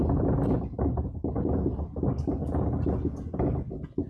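Dry-erase marker writing on a whiteboard: a run of short, irregular scratching strokes with small squeaks as a couple of words are written.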